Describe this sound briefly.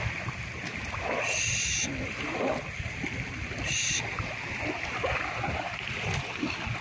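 Small waves washing steadily onto the beach.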